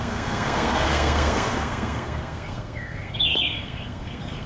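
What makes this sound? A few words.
car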